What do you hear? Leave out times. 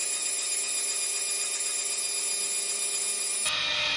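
Starter motor cranking a freshly rebuilt Rover 4.0 V8 with the spark plugs out, spinning it fast and evenly to build oil pressure before first start.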